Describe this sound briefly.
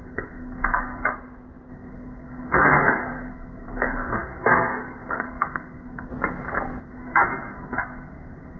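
Benchmade 51 butterfly knife being flipped, its handles clacking together and against the blade in a series of irregular sharp clicks.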